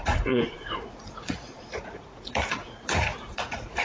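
Metal fork clicking and scraping against a plastic bowl as noodles are picked out, a handful of scattered light clicks, with a short vocal sound under half a second in.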